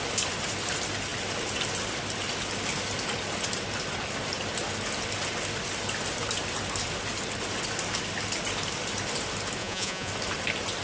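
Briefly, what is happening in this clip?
Steady rain falling on wet concrete steps and leafy plants.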